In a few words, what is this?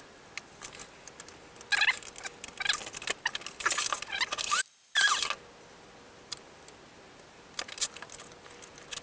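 foam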